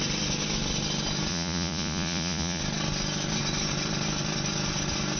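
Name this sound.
rock drill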